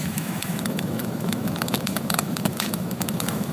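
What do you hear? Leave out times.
Campfire crackling: irregular sharp pops and ticks from burning logs.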